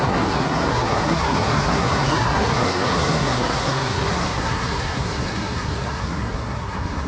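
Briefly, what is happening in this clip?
Ocean surf breaking and washing up a sandy beach.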